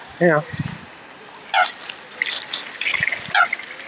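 Three short, sharp calls from mute swans and Canada geese crowding in to be fed, about one every one and a half to two seconds, with fainter scattered calls in between.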